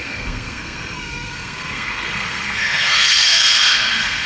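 Steady mechanical hiss of machinery, with a louder, higher hiss that swells up and fades away over about a second past the middle.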